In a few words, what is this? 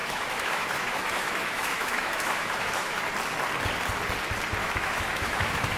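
applause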